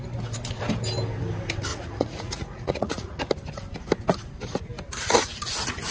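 A hand trowel scraping and tapping as it spreads wet cement slurry over a metal jali mould, in scattered short strokes with a louder scrape about five seconds in.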